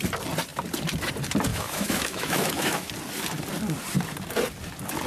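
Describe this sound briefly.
Fishing net and rope being pulled by hand over a shark's body and the boat's side: an irregular run of rustles, scrapes and knocks.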